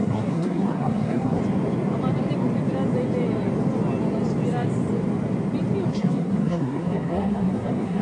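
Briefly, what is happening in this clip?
Steady cabin noise inside an Airbus A320 on descent: the roar of airflow and engines, with a faint steady tone above it. Passengers' voices murmur in the background.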